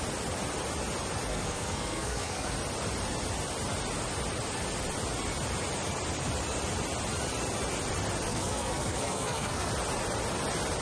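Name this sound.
river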